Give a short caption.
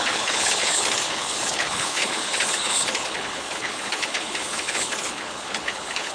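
Mallet steam tank locomotive 414 moving slowly past close by, hissing steam.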